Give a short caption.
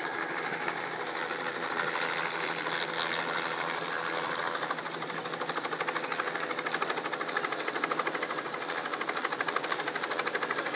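Light helicopter's turbine engine and rotor blades running as it descends and lands.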